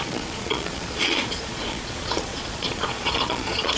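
Close-miked chewing of a soft-baked, pink-iced sugar cookie dipped in almond milk: scattered short mouth clicks, one louder about a second in and another near the end.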